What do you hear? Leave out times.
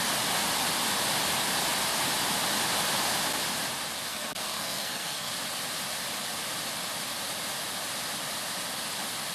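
Waterfall cascading over rock ledges: a steady rush of falling water.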